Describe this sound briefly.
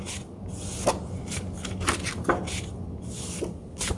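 Large paper flash cards being flipped one after another off a stack: sheets rustling and brushing against each other, with short crisp paper clicks and slaps at irregular intervals, a few of them louder.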